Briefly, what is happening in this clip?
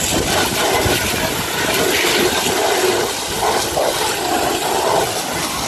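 Water jetting from a hose onto a car's body and windscreen, a hissing, splashing spray that swells and fades as the stream moves over the panels.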